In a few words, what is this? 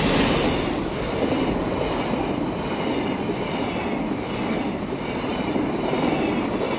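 freight train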